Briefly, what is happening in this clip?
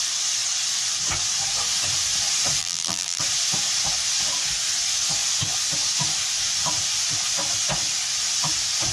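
Food sizzling steadily in a hot wok.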